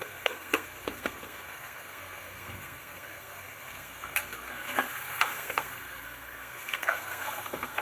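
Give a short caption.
Meat pieces and ginger-garlic paste frying in oil in a pressure cooker, a steady sizzle, while a steel spoon stirs them, scraping and clinking against the pot.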